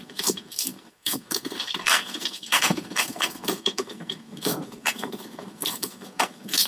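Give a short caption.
Irregular light knocks and taps of food prep: a kitchen knife chopping carrots on a cutting board, with the pieces handled and gathered into a bowl, some taps coming in quick runs.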